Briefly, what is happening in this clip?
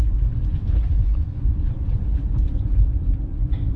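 Steady low rumble of wind and road noise on a GoPro carried on a moving bicycle, with vehicle traffic running alongside.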